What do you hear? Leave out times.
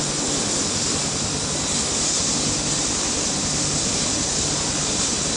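Aircraft turbine engines running steadily during ground refuelling: a KC-130 Hercules's turboprops and AH-1W Super Cobra helicopters.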